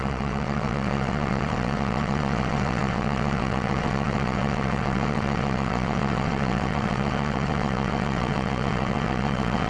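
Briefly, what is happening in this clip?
2001 Dodge Ram's 5.9-litre Cummins inline-six turbo diesel idling steadily at warm idle, just under 1000 rpm, with no sign of a miss.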